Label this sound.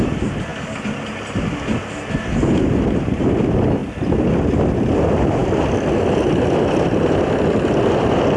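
wind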